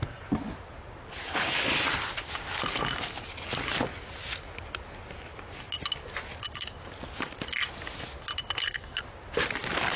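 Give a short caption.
Hands handling a drilled branch candelabra and white candles on a wooden plank table: scattered knocks, scrapes and clicks.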